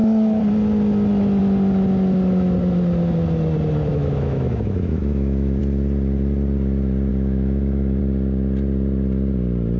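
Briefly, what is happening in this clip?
Yamaha YZF-R6 inline-four through a LeoVince full-system exhaust, running high in the revs with the pitch rising and falling.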